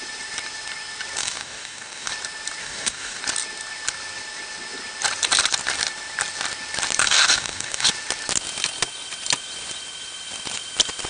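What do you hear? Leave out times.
Scattered clicks, knocks and rubbing from hands handling a turntable, its tone arm and wiring on a workbench.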